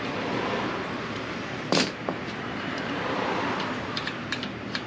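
A single sharp metallic crack about two seconds in as a bolt at the bottom of a Kawasaki W650's front fork is loosened with a hand wrench, then a few light tool clicks near the end, over a steady background hiss.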